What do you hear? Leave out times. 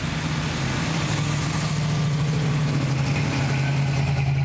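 Old cars and vans driving slowly past one after another, their engines making a steady low rumble that swells and fades as each vehicle goes by.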